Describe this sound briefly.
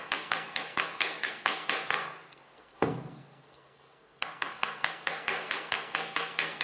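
A steel hammer head tapping the HTC Wildfire X's Gorilla Glass screen in quick, evenly spaced blows, in three long runs with short breaks between.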